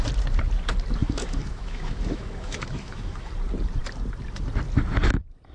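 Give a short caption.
Wind buffeting the microphone while water slaps and splashes against the hulls of a Hobie sailing kayak trimaran under way.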